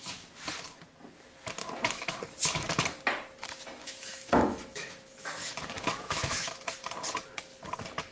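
Irregular clicks, knocks and rustles from close handling, with a louder knock about four and a half seconds in, over a faint steady hum.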